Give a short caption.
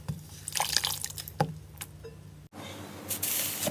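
Slime being squeezed and kneaded by hand: dense wet crackling, clicking and squishing.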